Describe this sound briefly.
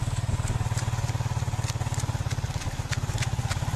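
Small motorcycle engine running steadily at low speed, a constant low hum with fast even pulsing, with scattered light clicks over it.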